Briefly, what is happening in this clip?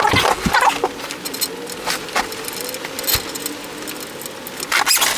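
Irregular clicks, knocks and scrapes of a Starboard deep Tuttle to top plate adapter being pushed and worked by hand onto the top of a carbon foil mast.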